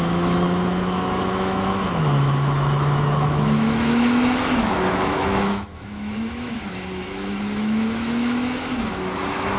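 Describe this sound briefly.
2025 Audi SQ5's turbocharged V6 engine pulling hard, its note climbing and dropping back at each upshift, with stretches of steady cruising between. The sound breaks off abruptly a few times.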